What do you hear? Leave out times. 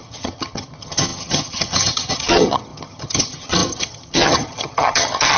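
A cardboard shipping case being opened and handled by hand.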